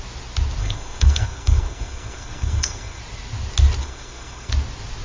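Scattered light clicks and taps of small paper pieces and double-sided tape being handled and pressed down on a plastic-covered cutting mat, with irregular soft low thumps.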